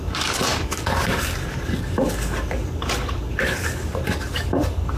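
Wet apple slices scooped by hand from a bowl and dropped into a plastic zip-top bag: a few soft, irregular clicks and knocks with light rustling.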